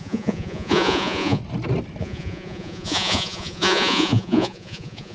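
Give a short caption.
Water being bailed by hand from a boat's floor with a plastic scoop.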